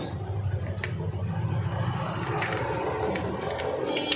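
Rustling and scraping of hands handling a cracked smartphone and a clear plastic sheet on a tabletop, with several sharp clicks and taps of a thin metal tool and the phone.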